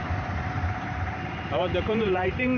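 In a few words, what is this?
vehicle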